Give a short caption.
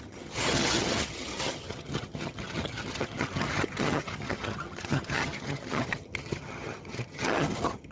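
Handling noise.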